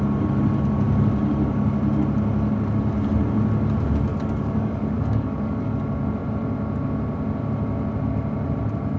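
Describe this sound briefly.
Caterpillar C13 ACERT diesel of a 2007 MCI D4500CL coach, heard from inside the cabin.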